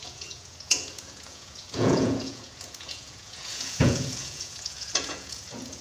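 Pakoras frying in hot oil in a pan, sizzling steadily. There is a sharp knock about half a second in, and several louder surges of sizzle and stirring follow.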